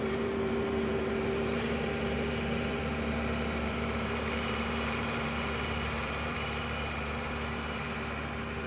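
John Deere 4052 compact tractor's diesel engine running steadily as the loader grapple lifts a stump and the tractor drives off, the sound growing slowly fainter as it moves away.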